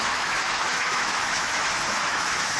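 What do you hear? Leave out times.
Heavy rain pouring down onto a wet concrete courtyard and roof, a steady dense hiss of countless drops striking hard surfaces.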